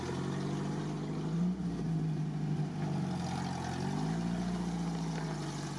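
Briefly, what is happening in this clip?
UAZ off-road engine running and revving up and down several times as a UAZ stuck in deep swamp mud tries to drive out.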